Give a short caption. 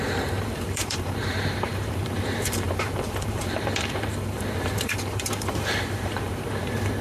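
Irregular small clicks and ticks of plastic and metal as a hot-glued inline blade-fuse holder is pried open with pliers.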